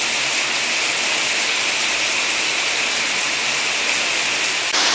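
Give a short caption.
Steady rain falling, an even hiss.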